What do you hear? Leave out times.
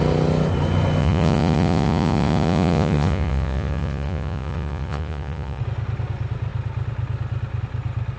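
Triumph Speed Twin 900's parallel-twin engine under way, its note climbing and dropping in steps with throttle and gear changes, with wind rushing over the microphone.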